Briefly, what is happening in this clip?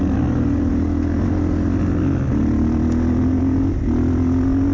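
Enduro motorcycle engine under way on a dirt track.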